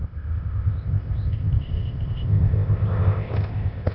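Low, steady rumble on a film fight soundtrack, with a single short knock about three and a half seconds in.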